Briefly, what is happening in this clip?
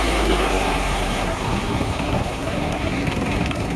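Swaraj 744 XT tractor's three-cylinder diesel engine labouring under a fully loaded trolley on a sandy climb.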